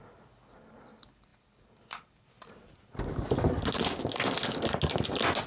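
A few faint clicks, then from about three seconds in, loud crinkling and crackling of packaging as a boxed figure is pulled free of it.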